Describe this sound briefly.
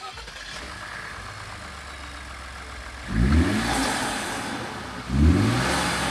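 Cold start of a 2018 Ford F-150's 2.7L twin-turbo EcoBoost V6 fitted with a K&N cold air intake.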